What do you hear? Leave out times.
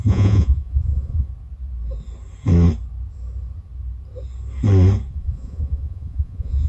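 A sleeping person snoring.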